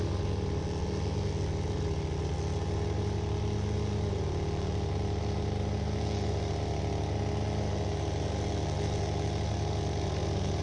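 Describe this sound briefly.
String trimmer running and cutting grass along the edge of a concrete path, over the steady drone of a petrol rotary lawn mower engine.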